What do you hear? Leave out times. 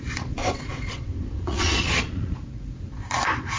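Kitchen knife cutting bok choy on a wooden cutting board: irregular knocks of the blade on the board with short scraping and rubbing sounds between them.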